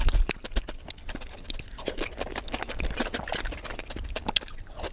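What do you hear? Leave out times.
Close-miked eating of pani puri: crisp puri shells crunching and crackling between the teeth, with wet chewing in between.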